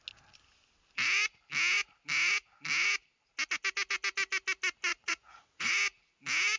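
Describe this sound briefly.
Duck call blown in runs of hen-like quacks, very close and loud.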